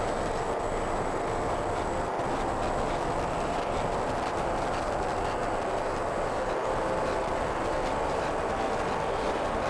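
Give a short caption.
Loud, dense rumbling noise with a shrill, screeching layer of high tones over it.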